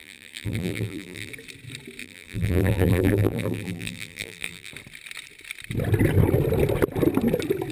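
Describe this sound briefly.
Underwater recording of a diver's breathing.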